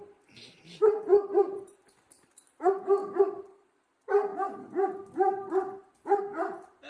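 Dog barking at a robot vacuum cleaner, in runs of two to five sharp barks with short pauses between them.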